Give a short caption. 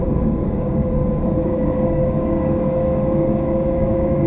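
Inside a Comeng electric suburban train running at speed: a steady rumble of wheels on rail.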